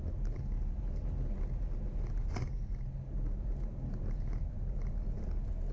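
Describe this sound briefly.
Jeep Renegade 4x4 driving on a dirt road: a steady, loud low rumble of engine and tyres, with a few sharp clicks and knocks scattered through it.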